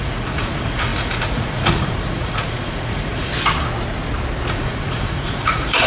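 Hunter alignment wheel clamp being fitted to a truck wheel: scattered light clicks and taps, with a sharper, louder metal click near the end, over a low steady shop hum.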